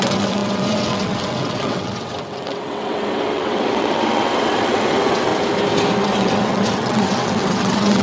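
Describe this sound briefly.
TYM tractor's diesel engine running under load while its PTO-driven rotary cutter (bush hog) mows tall grass: a steady engine hum over the cutter's whir, swelling and fading as the tractor passes.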